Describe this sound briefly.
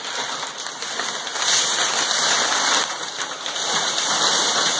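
Newsprint and paper wrapping rustling and crinkling as it is peeled off a steamed silk piece by hand: a steady crackly rustle with a few sharper crinkles.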